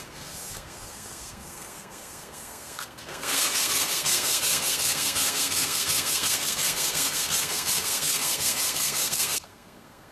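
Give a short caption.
Fibreglass canoe hull being hand-sanded with a soft foam block wrapped in 100-grit sandpaper to fair cured resin repairs: quick, even back-and-forth strokes. They come in three spells.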